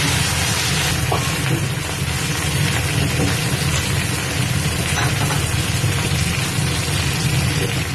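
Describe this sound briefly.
Beef tail pieces sizzling steadily as they are stir-fried in hot oil in a wok, with a few light clicks.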